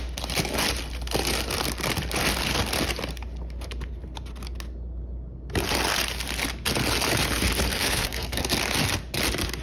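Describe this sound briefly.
Brown kraft-paper bakery bags crinkling as hands open and handle them, in four bouts of rustling with short quiet gaps between.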